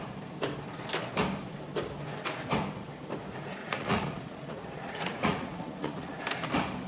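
Mechanical steel R cotter pin making machine running, with a steady motor hum under repeated sharp metallic clacks from its wire bending and cutting tools, about two or three a second and often in pairs.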